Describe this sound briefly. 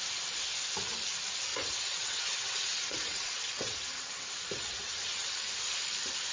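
Chicken pieces and mushrooms sizzling steadily in oil in a nonstick frying pan as they are stirred with a metal spoon, with occasional light scrapes and taps of the spoon against the pan.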